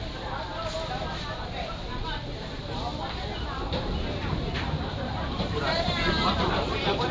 Walk through the market, Traffic sound, Selling voice
Changhua County, Yuanlin City, 民生路83巷6弄11號, 25 January, 08:48